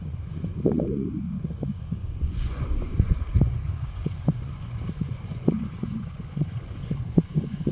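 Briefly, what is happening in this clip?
Wind buffeting the microphone over surf in the shallows, a steady low rumble, with scattered clicks and knocks and a few brief fragments of a voice.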